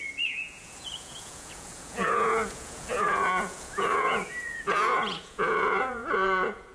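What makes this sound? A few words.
deer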